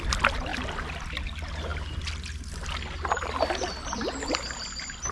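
Wooden canoe paddle stroking through calm river water: irregular dips, splashes, drips and gurgles as the blade pulls and lifts.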